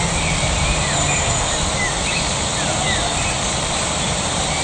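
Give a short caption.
Outdoor ambience.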